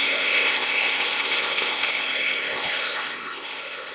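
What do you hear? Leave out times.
Metal fabrication on an iron gate.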